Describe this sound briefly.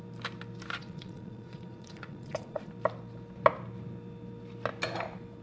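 Kitchen handling sounds: a plastic food container and a metal roasting pan clattering and knocking as marinated chicken pieces are tipped out and pushed about by gloved hands. Scattered knocks.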